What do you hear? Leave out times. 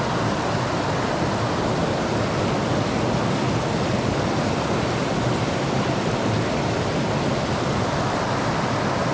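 Creek water rushing fast over rocks, a steady, even rush of white water with no breaks.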